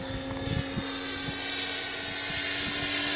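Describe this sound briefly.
Electric motor and propeller of a 1/4-scale foam P-40 Warhawk radio-controlled model flying by: a steady whine that grows louder as the plane comes closer.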